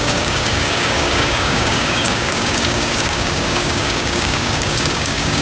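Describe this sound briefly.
Steady rain falling, a constant hiss with many small drop ticks.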